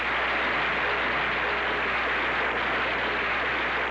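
Large audience applauding, a steady even clatter of many hands.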